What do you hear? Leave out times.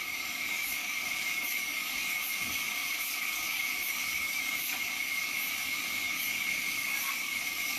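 Large vertical band saw mill running and sawing through wood: a steady high whine over a constant hiss.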